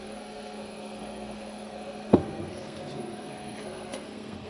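Steady electric hum of a small benchtop liquid-filling machine running while it fills glass bottles with oil, with one sharp knock a little before halfway.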